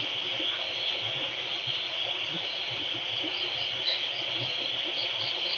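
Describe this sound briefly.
Steady high-pitched insect chorus with rapid pulsing chirps, broken by a few faint clicks.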